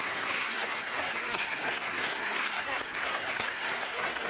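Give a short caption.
Studio audience applauding steadily, a dense, even clapping that holds at the same level throughout.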